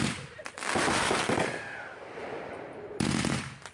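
Consumer aerial fireworks going off: a sharp bang, then a quick run of reports about a second in, trailing into crackle and hiss. Another loud bang comes about three seconds in.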